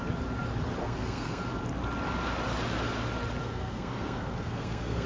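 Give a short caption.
Wind on the microphone over a low steady rumble, with the faint chatter of onlookers' voices.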